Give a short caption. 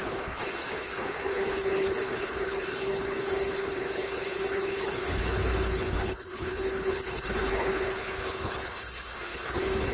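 A motor-driven machine running steadily: a constant hum over an even hiss.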